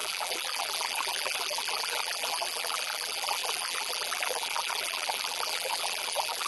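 Small woodland stream pouring over a low step of rocks: a steady splashing trickle made up of many small splashes.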